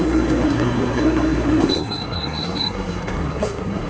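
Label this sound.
espresso machine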